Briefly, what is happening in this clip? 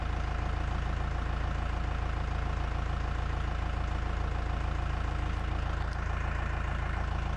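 Massey Ferguson 2435 tractor's diesel engine idling steadily.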